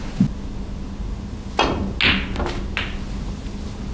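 A snooker shot: the cue tip strikes the cue ball with a sharp click, then a louder, ringing click as the cue ball hits an object ball. Two lighter knocks follow as the balls meet the cushion or pocket.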